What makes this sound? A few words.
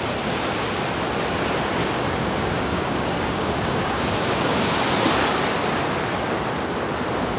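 ocean waves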